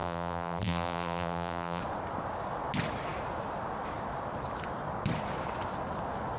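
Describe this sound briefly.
Zeus Fireworks Twister, a large-bore 36-shot vertical-firing aerial barrage, firing shots from its tubes.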